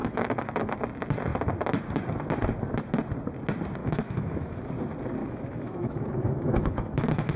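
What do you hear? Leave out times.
Large aerial fireworks display.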